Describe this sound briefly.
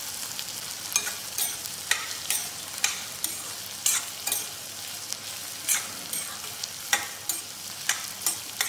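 Sliced onions and dried red chillies sizzling in mustard oil in a steel kadhai as they brown, with a steel spoon clinking and scraping against the pan as it stirs.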